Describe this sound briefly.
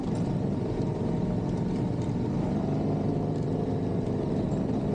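Yamaha Ténéré 700's parallel-twin engine running steadily under load on a steep climb, its pitch rising and falling a little with the throttle.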